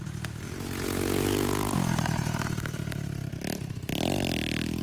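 Apollo RFZ 125 pit bike's single-cylinder engine revving up and down as the bike is ridden, rising about a second in, dropping back near two seconds and giving a quick rev near four. It runs without its exhaust, which has fallen off, so it sounds a little rough.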